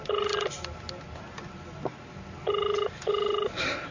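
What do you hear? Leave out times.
Ringback tone of an outgoing mobile phone call heard through the phone's loudspeaker while the call rings out: one short buzzy tone.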